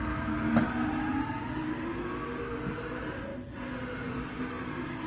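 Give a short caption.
Haas CNC mill's servo axis drive running, a motor whine that glides up and down in pitch as the axis speeds up, slows and reverses.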